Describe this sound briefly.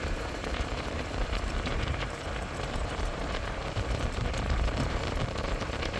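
A motorbike riding along at a steady pace, heard from the rider's position: engine and road noise under wind buffeting the microphone.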